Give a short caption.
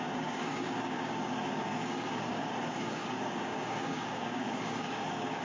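Loud, steady mechanical drone with several held tones, the running machinery of a butcher's meat-cutting room.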